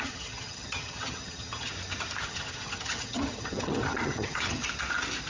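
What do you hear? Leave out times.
Scattered light clicks and taps of a plastic cooling fan being handled and seated onto the flywheel of a Briggs & Stratton Intek V-twin.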